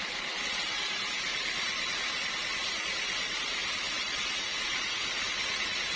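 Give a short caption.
A band sawmill blade cutting lengthwise through a large mahogany log, a steady whine with a constant hiss of sawing.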